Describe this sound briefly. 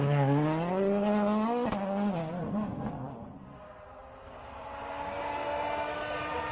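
Toyota Yaris WRC rally car's turbocharged 1.6-litre four-cylinder engine revving hard on a special stage, its pitch climbing and dropping again and again with gear changes and lifts for corners.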